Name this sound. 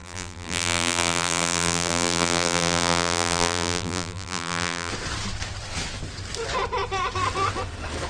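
wrapping paper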